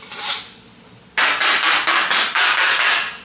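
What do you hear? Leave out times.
A brief rustle.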